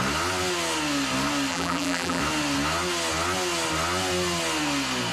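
Yamaha MT-15 V2's 155 cc single-cylinder engine free-revving through a loud exhaust while standing still. The revs climb quickly just after the start, are held high with small rises and dips for about four seconds, then drop near the end.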